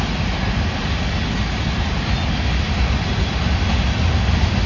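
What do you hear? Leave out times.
Freight cars of a manifest train rolling past, a steady rumble of wheels on rail.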